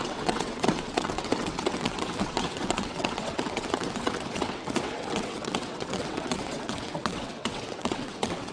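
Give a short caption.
Many members of parliament thumping their wooden desks in applause: a dense, continuous patter of hand thumps that greets a budget announcement.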